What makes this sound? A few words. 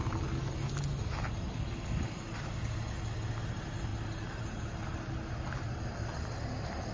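truck engine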